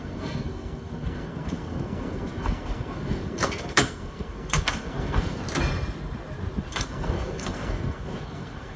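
Vintage electric trolley car rolling along the track: a steady low rumble from the wheels and running gear, with a run of sharp clacks from about three and a half to seven and a half seconds in.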